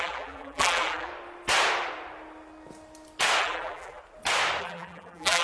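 Six handgun shots, each a sharp crack with a long echoing tail; they come about a second apart, with a longer gap after the third.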